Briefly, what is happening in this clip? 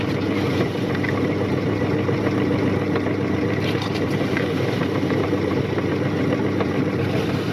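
Electric meat grinder running steadily under load, its motor giving a constant hum as it grinds Parle-G biscuits into powder. A few faint crunches come through now and then.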